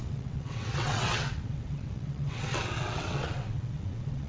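A pen drawing across pine boards: two long scratchy strokes of about a second each, marking a triangle across the boards to keep them in order. A short click at the start and a steady low hum underneath.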